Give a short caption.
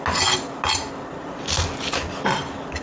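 Henckels chef's knife slicing red chili peppers on a wooden cutting board.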